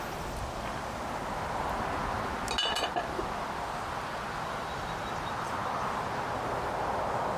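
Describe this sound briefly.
Braising liquid heating toward a boil in a cast iron skillet over charcoal: a steady hiss.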